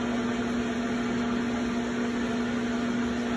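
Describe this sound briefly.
Electric potter's wheel running with a steady, even hum as it spins a porcelain pot being thrown.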